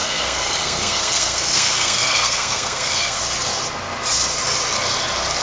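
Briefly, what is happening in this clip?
Benchtop oscillating edge-belt sander running, its motor humming.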